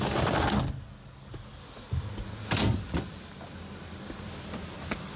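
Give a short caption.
Fittings in a truck cab being handled.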